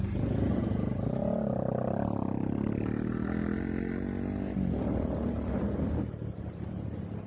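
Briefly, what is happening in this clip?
Motorcycle engine running on a rough dirt track, its pitch rising and falling as the throttle is opened and closed, with a few short knocks from the bumpy ground.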